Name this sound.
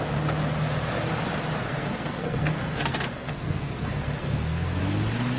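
car engine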